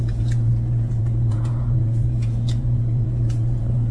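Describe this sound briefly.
Football trading cards being handled and slid through by hand.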